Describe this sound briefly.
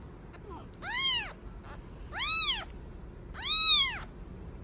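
Newborn kitten mewing.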